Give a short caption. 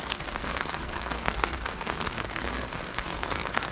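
Light rain falling steadily, an even soft patter on a wet street.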